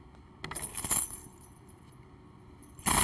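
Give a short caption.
Tambourine shaken, its metal jingles rattling.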